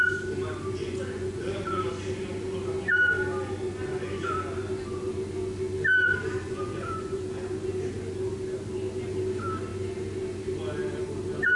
Monodendri village, scops owl on platan tree, voices from restaurant, water pump humming
greece, monodendri, evening, scops owl, voices
Tymfi, Greece, 25 May 2011